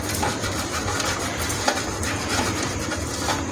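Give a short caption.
Silicone pastry brush spreading oil over butter paper in a metal cake pan: soft brushing and rustling, with a few light clicks.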